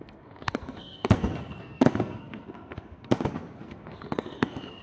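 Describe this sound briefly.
Aerial fireworks display.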